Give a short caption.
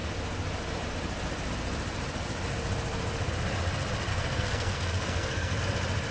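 Honda PCX125 scooter's single-cylinder four-stroke engine idling steadily.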